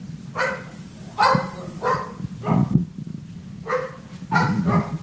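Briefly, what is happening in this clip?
Boxer dog barking repeatedly in short, separate barks, about seven of them.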